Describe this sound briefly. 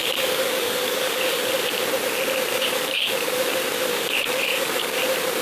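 Underwater audio through a fishing camera's waterproof housing as the surf rolls it over the sandy bottom: a steady hiss with a faint steady hum, broken by several short bursts of scratchy crackling.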